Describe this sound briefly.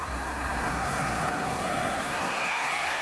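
Train passing on the line.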